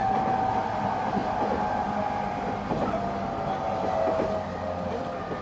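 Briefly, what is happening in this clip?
Running sound inside a JR 209 series 2200 subseries motor car: steady wheel and rail noise with some clickety-clack.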